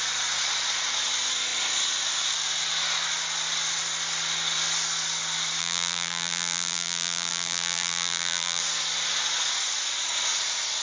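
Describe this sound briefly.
Pressure washer running with a foam cannon spraying a steady hiss of soap foam, the machine's hum underneath.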